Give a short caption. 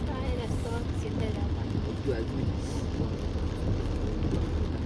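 Steady engine and tyre noise inside a Tata Punch's cabin while it drives along a wet road, a low even rumble.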